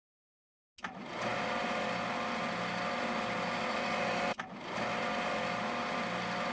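Small stepper motor running with a steady mechanical whir and hum. It starts about a second in, drops out briefly at about four and a half seconds, then runs on.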